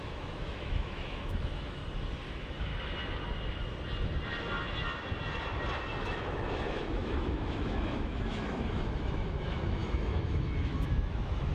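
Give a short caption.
Jet airliner engines.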